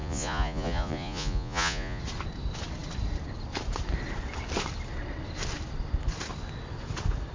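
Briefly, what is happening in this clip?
Footsteps through brush and dry leaves outdoors.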